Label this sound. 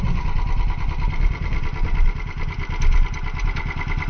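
motorcycle engine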